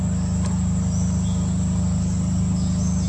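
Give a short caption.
Steady high-pitched drone of insects, one unbroken tone, over a loud, even low hum. A few faint short chirps come and go.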